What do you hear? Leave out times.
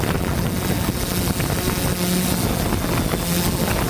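Quadcopter drone's motors and propellers running steadily, picked up by the camera mounted on the drone, with wind noise on the microphone.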